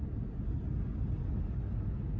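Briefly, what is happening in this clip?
Steady road and engine noise heard inside the cabin of a moving Kia car driving at speed.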